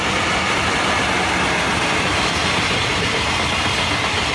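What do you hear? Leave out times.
JR Freight container train passing at speed behind an electric locomotive.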